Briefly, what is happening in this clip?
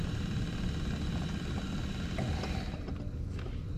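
Electric trolling motor of an inflatable boat running steadily as the boat backs up: a low rumble with a faint high whine.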